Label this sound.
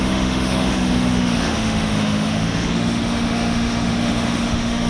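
outboard motor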